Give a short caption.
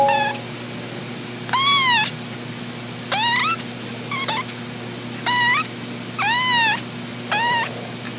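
Three-week-old domestic kittens mewing.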